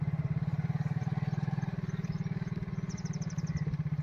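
Motorcycle engine running steadily at low speed, its exhaust beating fast and even.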